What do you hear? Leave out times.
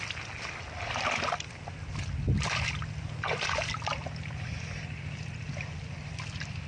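Hands and feet working through shallow muddy water.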